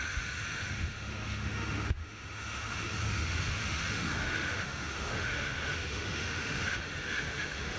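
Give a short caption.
Loud, steady rush of wind and the propeller engine of a small single-engine plane with its door open in flight. Later this gives way to freefall wind rushing over the microphone after the jump.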